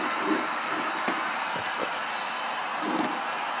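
Steady background hiss, with a few faint soft knocks of plastic action figures being handled in a foil-lined toy ring.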